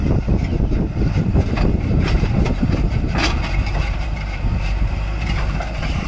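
JCB 3DX backhoe loader's diesel engine running while the backhoe swings a bucket of soil into a tipper truck, with short clatters and a sharper knock about halfway through. The sound cuts out suddenly near the end.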